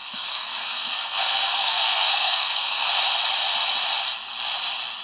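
FM radio static: a tinny hiss from the SoundGear SGCCR clock radio's speaker as its analog tuning wheel is turned between stations with no real reception. The hiss swells about a second in and drops back near the end.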